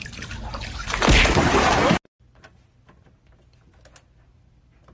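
Swimming-pool water splashing and sloshing as a dog plunges its muzzle in. It grows louder about a second in and cuts off abruptly about two seconds in, leaving only faint scattered ticks.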